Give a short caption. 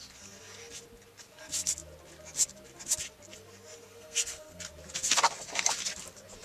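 Craft knife slicing through heavy cardstock on a cutting mat in short scratchy strokes, coming in clusters with pauses between, while the sheet is handled.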